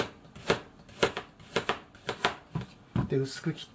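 A kitchen knife slicing a raw carrot into thin rounds on a cutting board, each stroke ending in a sharp tap of the blade on the board, about two cuts a second.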